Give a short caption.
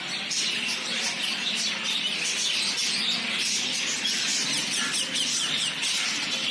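A flock of budgerigars chattering in an aviary: many quick high chirps and squawks overlapping without a break.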